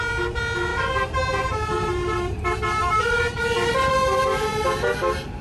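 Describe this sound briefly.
Tour bus's multi-tone telolet air horn playing a tune, note after note, over the steady low rumble of the bus engine and road.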